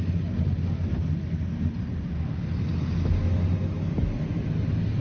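Steady low rumble of engine and road noise from a car driving through city traffic, heard from inside the moving vehicle.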